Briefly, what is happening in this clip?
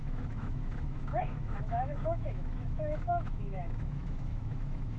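Engine of a snow-plowing machine running steadily under load as its front blade pushes slushy snow.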